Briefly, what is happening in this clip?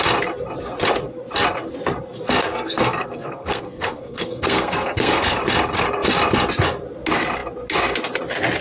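A utensil knocking and scraping against a plastic mixing bowl in quick, irregular strokes as food is mixed by hand, over a faint steady hum.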